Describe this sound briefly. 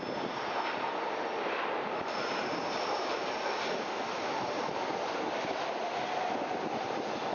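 São Paulo Metro Frota D train pulling into a station: steady rumble and hiss of the wheels on the rails.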